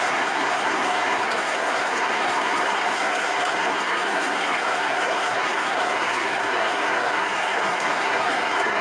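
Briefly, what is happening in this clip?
Metal lathe running under a turning cut, the tool peeling curly chips off a metal shaft held between chuck and tailstock centre. A steady machining noise with a constant mid-pitched hum and scattered faint ticks.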